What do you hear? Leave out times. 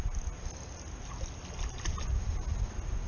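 Low, fluctuating wind rumble on the camera microphone, with faint scattered splashes and ticks from a hooked sunfish fighting at the water's surface.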